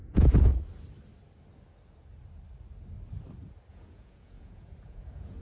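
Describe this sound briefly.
Handling noise from the recording camera being moved.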